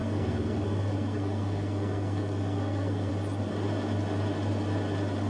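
Metal lathe running with a steady motor hum as its spindle turns a brass rod and a tailstock-mounted drill bores into its end.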